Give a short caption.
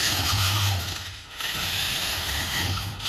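Small electric drive motor and gearbox of a radio-controlled model tractor whining as it drives.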